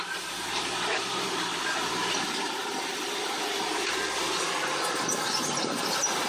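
Jeep Cherokee XJ engine running under load as the Jeep crawls up a rock ledge, growing gradually louder as it comes closer.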